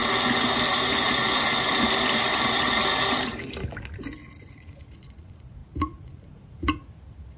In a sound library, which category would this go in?
Sound effects > Objects / House appliances